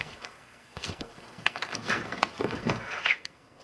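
A door being opened, with a series of latch clicks and knocks.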